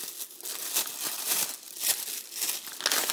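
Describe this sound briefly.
Plastic food bags being handled and crinkled, a dense rustling for most of the stretch.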